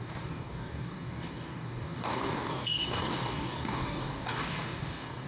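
Tennis ball bounced lightly on the court before a serve, then the serve struck about two seconds in, followed by a rally of racket hits and ball bounces with a high squeak just after the serve. The hits ring and echo in a large indoor tennis hall.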